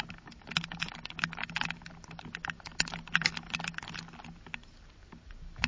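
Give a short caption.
Raindrops striking a waterproof action-camera housing: a dense, irregular pattering of sharp taps, over a faint steady low hum.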